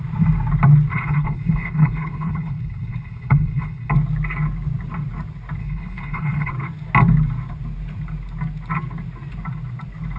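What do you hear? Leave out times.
Motor yacht on the water, its engine running with a steady low hum under a haze of wind and water noise, with frequent short knocks and rattles throughout.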